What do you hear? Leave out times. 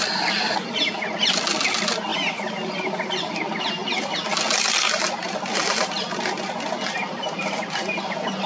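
Small birds chirping and calling over one another in a busy dawn-type chorus, with a few loud, brief noisy bursts cutting through.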